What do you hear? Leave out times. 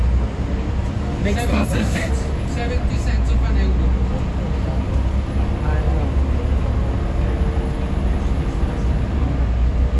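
Inside a Transmilenio bus under way: a steady low rumble of engine and road noise fills the cabin.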